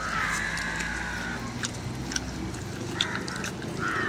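Harsh bird or animal calls, four times: the first long, then three shorter ones near the end, with small sharp clicks in between.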